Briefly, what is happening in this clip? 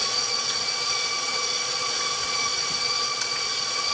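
Electric stand mixer running at speed with a loud, steady motor whine as its flat beater creams butter.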